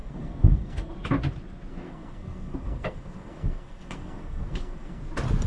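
Scattered knocks and clunks over a steady low rumble inside a sailboat's cabin underway, the loudest knock less than half a second in and several more close together near the end.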